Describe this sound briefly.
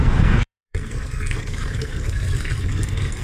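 Water trickling steadily from a small tiled wall fountain into its pebble-lined basin.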